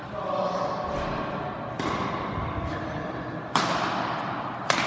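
Badminton rackets striking a shuttlecock in a rally, sharp cracks that echo in a large hall: a softer hit about one and a half seconds in, then two loud hits about a second apart near the end.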